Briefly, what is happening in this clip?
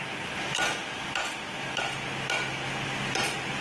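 Hammer blows on a steel cold chisel held against a flat steel bar, each strike a sharp metallic clank with a short ring.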